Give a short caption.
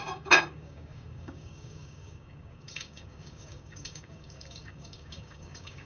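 Dishes being handled on a kitchen counter: a few light clicks early on.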